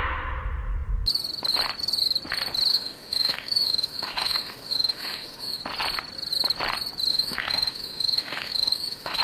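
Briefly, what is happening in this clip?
Crickets chirping steadily at night.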